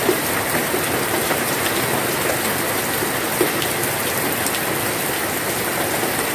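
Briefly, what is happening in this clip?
Heavy rain falling steadily on trees and grass, an even hiss.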